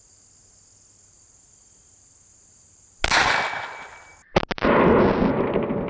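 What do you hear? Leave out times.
.22 pistol shots firing a golf ball from a barrel-mounted launcher.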